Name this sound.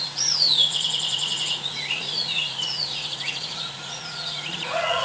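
rooster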